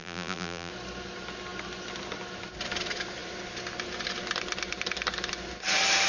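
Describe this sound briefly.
A detailing brush scrubbing cleaning foam along a car's door sill and rubber seal, a scratchy run of fine ticks.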